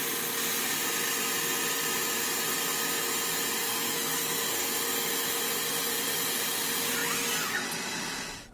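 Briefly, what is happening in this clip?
Diode laser engraver running while it cuts plywood parts: a steady whirring hiss of fans and moving air.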